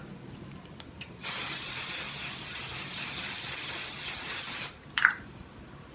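Makeup primer spray misted onto the face: a continuous hiss of about three and a half seconds, starting about a second in. A short sharp sound follows about four and a half seconds in.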